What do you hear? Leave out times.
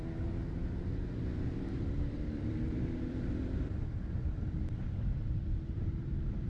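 Car driving on the road, with steady road and wind noise.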